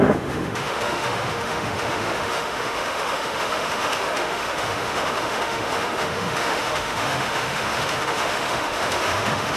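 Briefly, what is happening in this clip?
Thunder from a severe lightning storm over steady rain.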